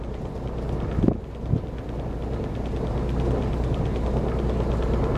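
Boat engine running with a steady low hum that grows gradually louder. Two dull knocks come about a second in, half a second apart.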